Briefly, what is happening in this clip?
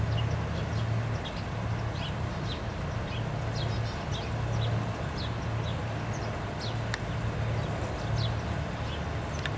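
Green bee-eaters calling.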